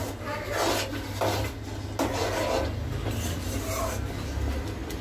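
Metal spoon stirring vermicelli milk pudding in a steel pan, scraping along the bottom and sides, with a couple of sharp knocks against the pan about one and a half and two seconds in.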